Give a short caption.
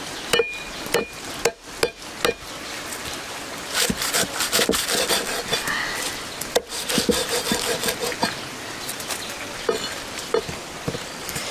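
Cleaver chopping galangal on a thick wooden chopping block.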